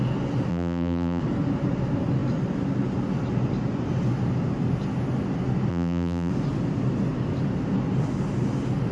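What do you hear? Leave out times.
A New York City subway 4 train running at speed through a tunnel, heard from inside the car: a loud, steady rumble of wheels on rail, with a faint high whine that comes and goes.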